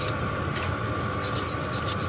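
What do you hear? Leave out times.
Light metallic scraping and scattered clicks as a thin pointed tool is worked into the body of a small three-jaw lathe chuck with its jaws out, over a steady hum with a faint whine.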